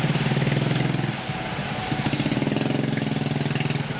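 A vehicle engine idling close by: a steady low drone with a fast even pulse, which fades for about a second partway through and then comes back.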